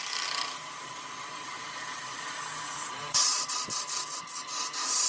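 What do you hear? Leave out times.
Turning tool cutting into a spinning segmented wood blank on a wood lathe: a rough, rasping scrape in quick uneven strokes, over a steady whine.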